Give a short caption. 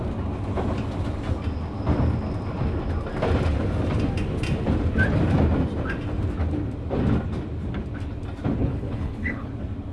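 JNR 183 series limited-express electric motor car (MoHa 182) running, heard from inside the car: a steady low rumble and hum from the running gear and MT54 traction motors, with wheels clicking over rail joints.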